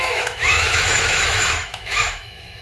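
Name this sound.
RC tank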